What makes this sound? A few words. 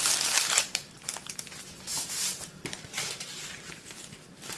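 packaging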